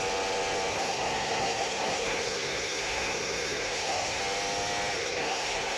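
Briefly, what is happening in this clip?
Mini dirt bike's small engine running hard and loud at high revs while riding.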